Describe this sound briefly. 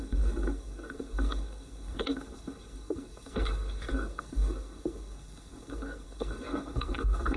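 Wind buffeting the microphone in uneven gusts, heaviest in a long gust late on.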